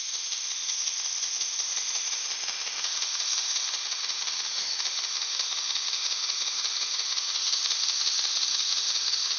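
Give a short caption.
Homemade Lego Technic paper shredder running: its Lego motor and plastic gears give a dense, high-pitched rattling clatter.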